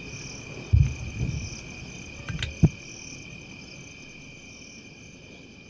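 A night-time insect chorus: steady, pulsing high-pitched trills, slowly fading toward the end. Two low thumps break in about a second and two and a half seconds in, with a sharp click just before the second.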